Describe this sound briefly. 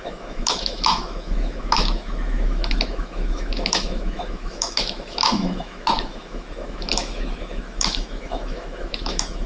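Computer mouse and keyboard clicks: about a dozen short, sharp clicks at uneven intervals.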